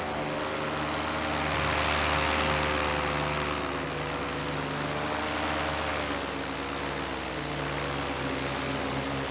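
Paramotor engine and propeller running steadily in flight, the pitch wavering a little as the throttle is eased up and down.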